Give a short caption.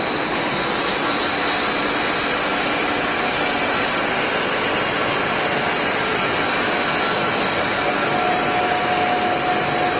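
Plastic pipe extrusion line running.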